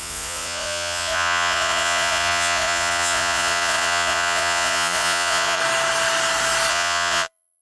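Mini desktop vacuum cleaner's small motor spinning up, its whine rising over the first second, then running as a steady whir while it sucks eraser crumbs off a desk mat. It cuts off abruptly near the end.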